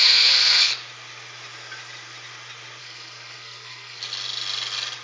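Wood lathe running with a steady low hum while a parting tool cuts into a small spinning wood blank: one loud cut for about a second at the start, then a second, quieter cut about four seconds in.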